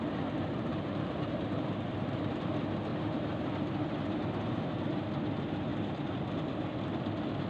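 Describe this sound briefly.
Yanmar YH850 combine harvester running steadily while cutting and threshing rice: the even mechanical din of its diesel engine and harvesting machinery, with a faint steady hum underneath.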